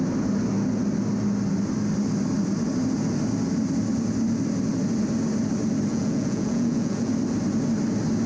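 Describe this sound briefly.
Steady, loud drone of an A-10 Thunderbolt II's twin TF34 turbofan engines and rushing air, heard from inside the cockpit in flight.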